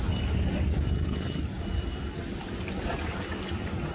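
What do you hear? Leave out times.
Outboard motor of a pontoon boat running as it cruises past.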